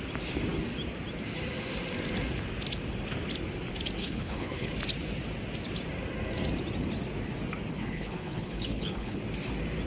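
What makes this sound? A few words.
cricket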